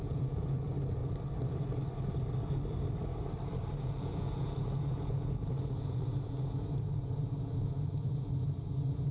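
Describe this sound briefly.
Steady low rumble of wind buffeting a handlebar-mounted camera's microphone on a fast road-bike descent, with tyre noise on the asphalt underneath.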